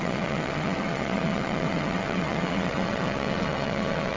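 Ninja Foodi Smart XL Grill running in air-fry mode with a batch of potatoes inside: a steady fan whoosh with a faint constant hum.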